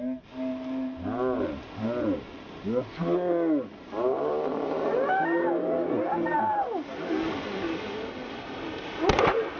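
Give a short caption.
Boys laughing hard, with rising and falling whoops and hoots.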